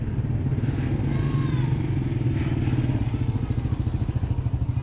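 Small motorcycle engine running close by, a steady low throb.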